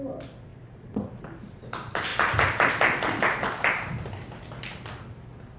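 Audience clapping, a short round of applause that starts about two seconds in and dies away after about three seconds.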